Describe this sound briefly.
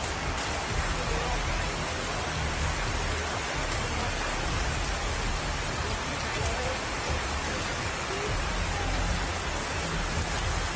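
Heavy rain hissing steadily, with irregular low rumbling gusts of wind on the phone's microphone.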